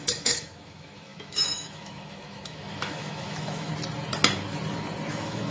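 A steel spoon clinks four times in quick succession against the rim of a stainless-steel pressure cooker, knocking off spice powder. A short clatter of metal on metal follows, then a steel ladle stirs thick curry, with one more knock against the pot.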